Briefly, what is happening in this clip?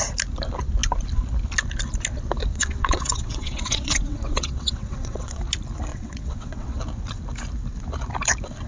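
Close-miked chewing and biting of grilled duck, with irregular wet clicks and smacks of mouths and meat.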